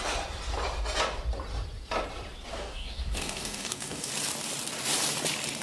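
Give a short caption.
Scattered knocks and clinks of unfired clay pots and brushwood being handled as a wood-fired pottery kiln is loaded.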